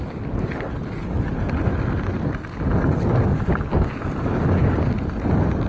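Mountain bike riding a dry dirt forest trail: wind buffeting the microphone over the rumble and rattle of the tyres and bike, growing louder about two and a half seconds in.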